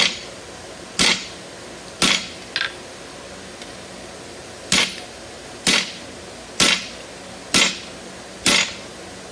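A striker's sledgehammer hits a blacksmith's set hammer held on red-hot round bar on the anvil, each blow a sharp ringing clang. Three blows come about a second apart, then a pause of about two seconds, then five more at the same pace, over a steady low hum.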